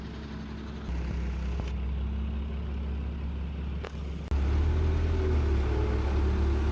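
Diesel engines of construction machinery (an excavator and a truck crane) running with a steady low rumble. The sound steps louder about half a second in and again just past the middle. A single short click sounds shortly before the second step.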